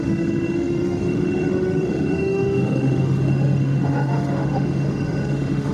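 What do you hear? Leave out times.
Inside the cabin of a Fokker 70 taxiing after landing, its rear-mounted Rolls-Royce Tay turbofans give a steady hum and whine.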